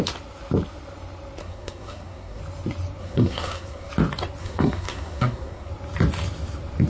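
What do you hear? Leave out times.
Platform pumps' heels clicking on a hard floor with each step.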